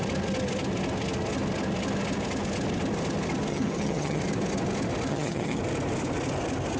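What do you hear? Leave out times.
Diesel locomotive engine running steadily and loud.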